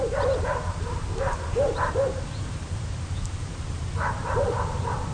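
A dog barking faintly in short bursts of two or three barks, with pauses of a second or two between them, over a steady low rumble.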